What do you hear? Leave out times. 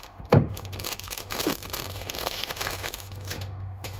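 A foil trading-card pack being torn open and crinkled by hand.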